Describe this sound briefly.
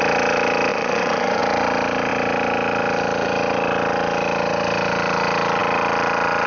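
Fishing boat's engine running loud and steady at a constant speed.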